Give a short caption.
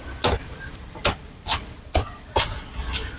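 Large knife chopping a fried martabak telor into pieces on a wooden board.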